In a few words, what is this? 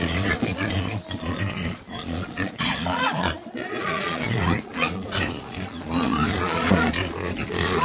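pig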